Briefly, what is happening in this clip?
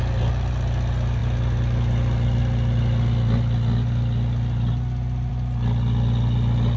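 Heavy diesel engine of earthmoving machinery running steadily, with a low drone and a clattering rattle.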